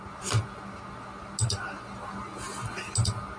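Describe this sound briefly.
Scattered sharp clicks and light taps at uneven spacing.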